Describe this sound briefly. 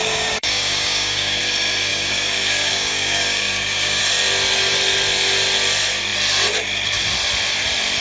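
Electric bench grinder with a wire brush wheel running steadily, its wire bristles scrubbing rust and old paint off the metal housing of a spring balance pressed against it.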